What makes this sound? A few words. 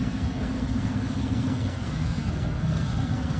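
car engine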